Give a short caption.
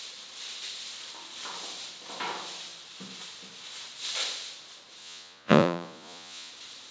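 Aluminium foil rustling and crinkling as it is unrolled and pressed around the edges of a metal baking tray. A few knocks cut through.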